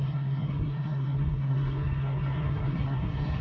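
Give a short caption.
WDP 4D diesel locomotive with its EMD two-stroke engine, its low drone growing steadily louder as the train approaches. It sounds its multi-tone horn.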